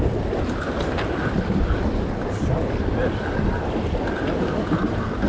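Wind blowing across the microphone: a steady low noise.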